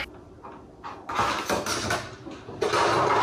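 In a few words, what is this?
meow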